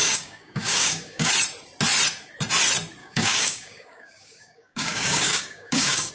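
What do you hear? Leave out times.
Steel kitchen knife blade drawn back and forth across a diamond sharpening plate.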